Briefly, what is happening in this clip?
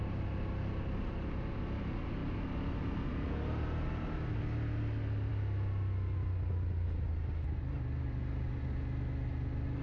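Yamaha Ténéré 700 parallel-twin motorcycle engine running under way.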